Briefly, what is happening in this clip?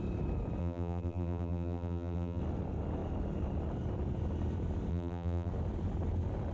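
Steady vehicle noise from riding along a road: a constant low engine drone mixed with wind rushing over the microphone.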